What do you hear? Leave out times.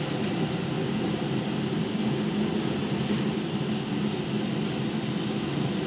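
Kolkata Metro train running steadily along an elevated viaduct, heard from inside the carriage: an even, unbroken running noise of wheels and running gear on the track, loud and low-pitched, with no breaks or changes.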